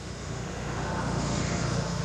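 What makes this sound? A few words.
motor vehicle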